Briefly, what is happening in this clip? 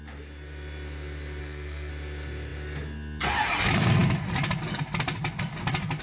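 Small-block V8 on E85 fed by a blow-through CSU carburetor, cold-starting with no choke.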